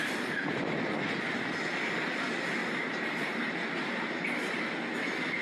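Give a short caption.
Freight train of silo wagons rolling through: steady wheel-on-rail noise with a continuous high wheel squeal and irregular clacks as wheels cross rail joints.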